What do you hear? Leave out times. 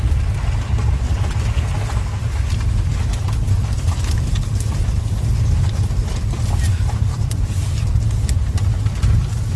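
Car cabin noise while driving on a dirt road: a steady low rumble of engine and tyres heard from inside the car.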